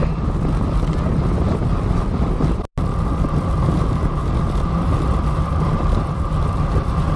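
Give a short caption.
Wind rushing over the microphone of a bike-mounted camera as a road bicycle rolls along at speed, a steady noise with a constant hum.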